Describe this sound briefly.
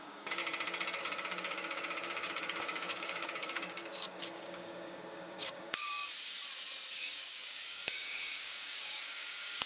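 Bosch angle grinder with a cut-off disc cutting through a steel rod.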